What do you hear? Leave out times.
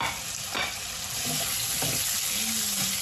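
Raw chicken breast strips sizzling in hot olive oil and garlic in a nonstick pan.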